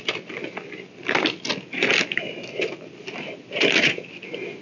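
Thin Bible pages rustling as they are turned, in a string of short rustles with three louder ones about one and a half, two and four seconds in.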